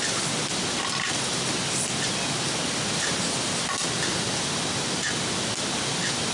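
Scattered soft clicks and taps from hands and metal tweezers handling paper stickers on a journal page. They come at irregular intervals, the loudest pair about a second in and another sharp tick about four seconds in.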